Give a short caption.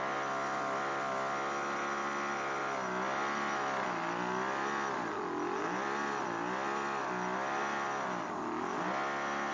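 Toyan FS-V800 miniature four-stroke nitro V8 model engine with twin carburettors running flat out.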